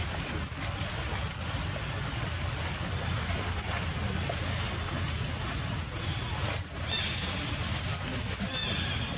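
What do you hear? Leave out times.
Small bird chirping.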